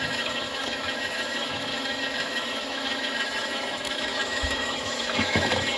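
Sharp Healsio juicer running steadily as it presses peeled mandarins, its motor giving a steady hum made of many fine tones. A couple of low knocks come about five seconds in.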